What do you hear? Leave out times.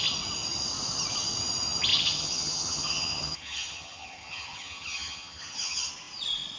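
Insects chirping in fast, high-pitched pulse trains.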